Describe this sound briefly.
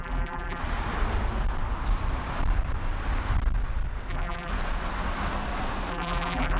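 Airbus A330 airliner's jet engines at takeoff thrust during the takeoff roll: a loud, steady roar with a heavy low rumble, and a faint high whine held through the first two-thirds.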